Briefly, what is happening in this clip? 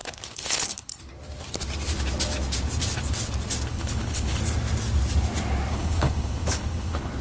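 Foil wrapper of a Magic: The Gathering Modern Masters 2017 booster pack being torn open.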